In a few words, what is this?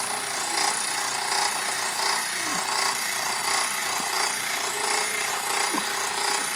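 well pipe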